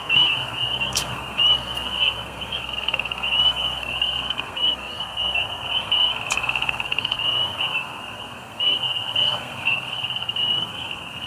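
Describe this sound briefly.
Night chorus of frogs and crickets: dense, rapid chirping at one steady high pitch, with no let-up.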